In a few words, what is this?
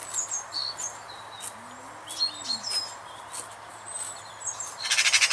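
magpie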